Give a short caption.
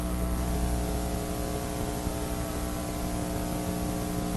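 Steady electrical mains hum with a stack of buzzing overtones and a light hiss.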